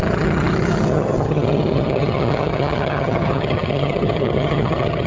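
Minibike's small engine running with a rapid, steady pulsing beat, easing slightly about a second in.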